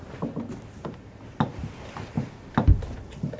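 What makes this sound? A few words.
clicks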